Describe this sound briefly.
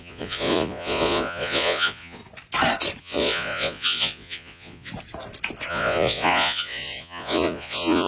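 Close-up eating sounds: noodles being slurped and a spoon sipping thick corn porridge from a glass cup, irregular slurps and sips with small clinks of the spoon.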